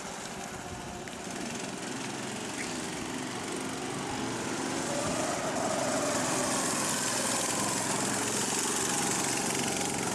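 Small go-kart engine running as the kart drives a slalom course, its pitch rising and falling as the driver accelerates and lifts off, and getting louder about five and a half seconds in.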